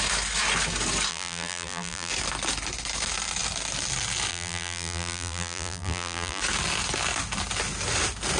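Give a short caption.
Protective plastic film being peeled off a new 12 V fridge's door and front.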